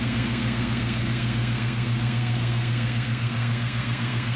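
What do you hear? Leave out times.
The V8 engine of a classic Chevrolet Chevelle idling steadily, with an even low exhaust pulse.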